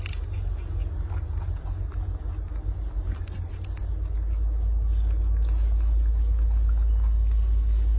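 A loud, steady low rumble that grows stronger and more even about halfway through, with a few faint clicks as a baby monkey bites into a tomato.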